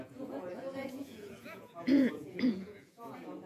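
Nearby voices talking, then someone close by coughing twice in quick succession, loudly, about two seconds in.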